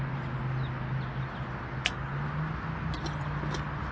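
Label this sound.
locomotive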